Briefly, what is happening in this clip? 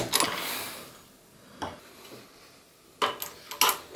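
Metal parts of a Graco airless sprayer's ProConnect pump clicking, clinking and knocking as the pump is unlatched, twisted off and swapped by hand.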